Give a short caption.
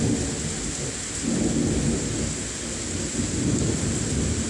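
Thunder rolling over steady rain.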